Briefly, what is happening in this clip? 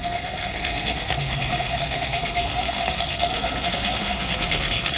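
Tibetan chak-pur, the ridged metal sand funnels, being rasped with metal rods in a continuous fast, metallic grating. The vibration is what makes the coloured sand trickle out onto the mandala. The rasping swells and eases but never stops.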